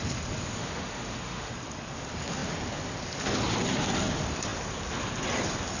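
Wind rushing over a phone's microphone, mixed with the hiss of bicycle tyres on wet asphalt during a ride, swelling louder about three and a half seconds in.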